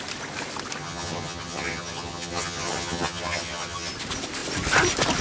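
Steady outdoor shore noise of wind on the microphone and water at the edge, with a few short high animal calls. The calls are loudest about five seconds in.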